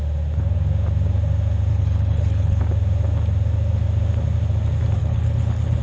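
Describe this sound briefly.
Jeep driving through soft sand, heard from a camera mounted low on the body beside a tyre: a steady low engine and drivetrain drone.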